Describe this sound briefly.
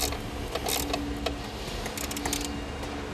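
Ratchet wrench with a 5/16 socket clicking in short, irregular runs as a bracket bolt is loosened and backed out. A faint steady hum sits underneath.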